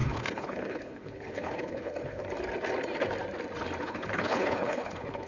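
Plastic wheels of a child's toy wagon rolling over a concrete path, a steady rumble throughout, with a single low thump right at the start.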